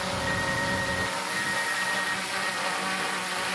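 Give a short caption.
Quadcopter camera drone hovering close by as it comes in to land, its propellers giving a loud, steady, many-toned whine.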